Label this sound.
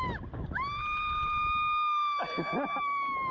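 screaming person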